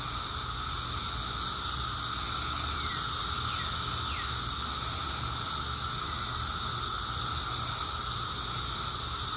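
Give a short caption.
Cicadas droning in a steady, continuous chorus, with a few short high chirps scattered through it and a low rumble underneath.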